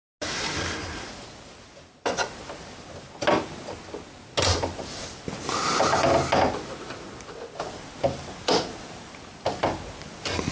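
Screwdriver turning the metal retaining screws of a mixer expansion card: scattered sharp metal clicks and scraping, with a busier stretch of scraping and clicking in the middle.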